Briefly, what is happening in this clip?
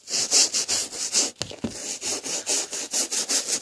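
Toothbrush scrubbing canvas shoe fabric with a baking soda and washing-up liquid solution.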